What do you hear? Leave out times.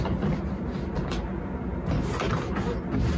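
Hard-shell plastic suitcases being handled and wiped with a cloth: scattered light clicks and knocks.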